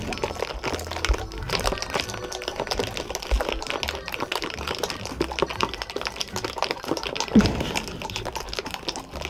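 Ice and cocktail rattling and sloshing inside a lidded glass mason jar being shaken by hand, a fast continuous clatter.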